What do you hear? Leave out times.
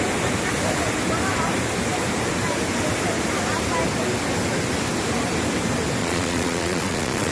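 The Rhine Falls: a loud, steady rush of falling water, dense across all pitches.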